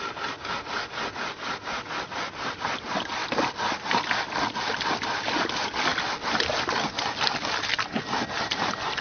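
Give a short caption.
A wooden screed board scraped back and forth across wet concrete and the rim of a steel drum, a rapid, even rasping rhythm as the concrete top is levelled.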